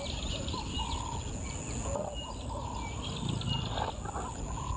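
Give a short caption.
Bush ambience.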